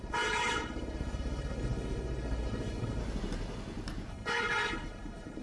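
Two short vehicle horn toots, about four seconds apart, over the low steady rumble of a motor vehicle engine that fades about halfway through.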